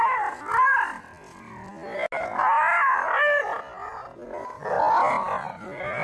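A dog barking and growling in several short outbursts, one pitched call after another.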